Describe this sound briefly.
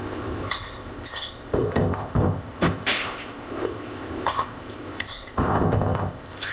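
Metal clanks and knocks as transformer cores and copper coils are handled and broken apart in a press, over a steady low hum.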